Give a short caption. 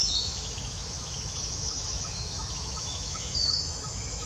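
Outdoor ambience of scattered short, high bird chirps over a steady high insect drone, with a few calls standing out louder.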